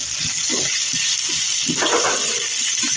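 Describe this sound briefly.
Zucchini pieces sizzling in hot oil in a frying pan with a steady hiss. Now and then a spatula stirs them, scraping and knocking against the pan.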